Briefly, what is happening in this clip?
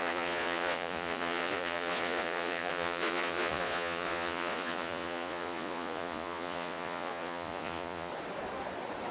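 Shallow forest creek running over stones: a steady rushing and trickling of water, with a few faint light clicks.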